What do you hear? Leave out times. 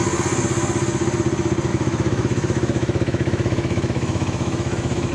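A KTM RC motorcycle's single-cylinder engine is started on the electric starter.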